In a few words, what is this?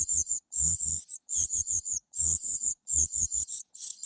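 nestling birds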